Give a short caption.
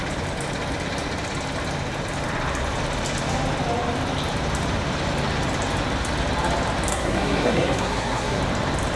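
Diesel shunting locomotive's engine running, a steady low hum with a noisy rumble that grows slowly louder.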